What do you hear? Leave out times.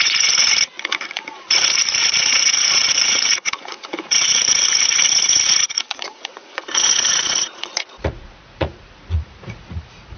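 Hacksaw cutting across a wooden hammer-handle blank to form the shoulder of its tenon.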